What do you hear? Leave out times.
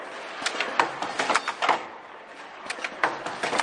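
A Richpeace automatic mask earloop welding machine running, giving a dense train of sharp mechanical clicks and clacks from its air-driven cylinders and cutters.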